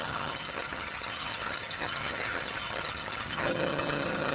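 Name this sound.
engine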